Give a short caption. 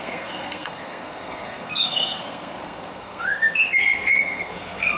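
Southern Class 171 diesel multiple unit fading as it pulls away down the line.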